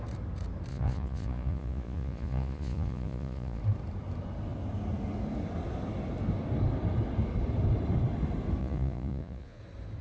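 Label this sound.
tram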